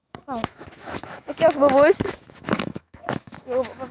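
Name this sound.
voices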